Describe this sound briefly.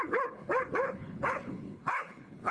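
East Siberian Laika barking at a caged animal: rapid runs of short, sharp barks broken by brief pauses, with a few longer noisy bursts mixed in.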